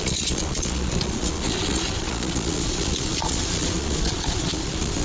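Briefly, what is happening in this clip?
Skewered barbecue meat cooking over glowing charcoal, with a soft sizzle and a few sharp crackles and pops from fat dripping onto the coals.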